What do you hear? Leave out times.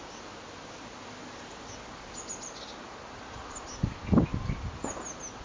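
Blue tits at a nest box calling: short, high chirps scattered throughout.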